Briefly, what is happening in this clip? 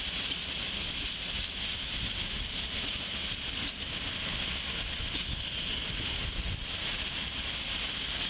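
Freight train of tank wagons rolling slowly past close by: a steady noise of wheels on rail with a hissing high edge, and a couple of low thumps.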